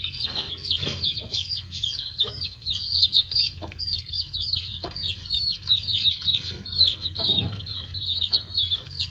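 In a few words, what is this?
peafowl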